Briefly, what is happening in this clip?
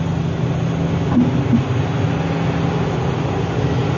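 Heavy diesel engines of a Sany excavator and a dump truck running steadily while the excavator loads soil into the truck.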